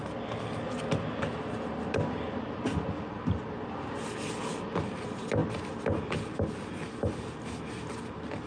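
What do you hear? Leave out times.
Paratha dough being kneaded by hand on a countertop: irregular knocks and thumps as the dough is pressed, turned and pushed down.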